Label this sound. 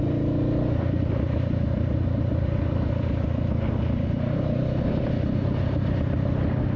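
motorcycle engine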